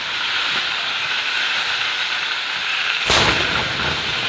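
An aerial firework shell bursts once with a sharp bang about three seconds in, followed by a short trailing rumble, over a steady background hiss.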